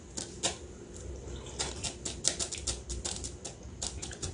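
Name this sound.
mouth sounds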